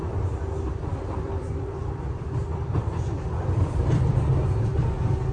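London Underground train running, heard from inside the carriage as a steady low rumble with a faint hum, growing a little louder near the end.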